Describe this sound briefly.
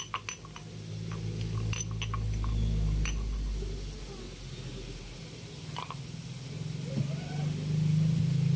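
Whole black peppercorns being pounded in a stone mortar with a pestle: quick runs of sharp clinking strikes, each ringing briefly, in two spells.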